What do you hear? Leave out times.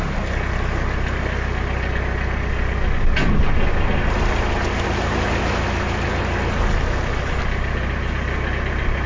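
Narrowboat engine running steadily at low revs as the boat moves into the lock.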